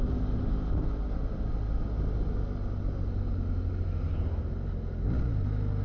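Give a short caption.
BMW F800GS parallel-twin engine heard from on board while riding, its revs rising and falling through the bends.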